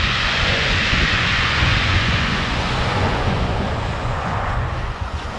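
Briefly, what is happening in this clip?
Waves breaking and washing over a pebble beach.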